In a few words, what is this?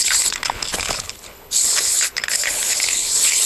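spray can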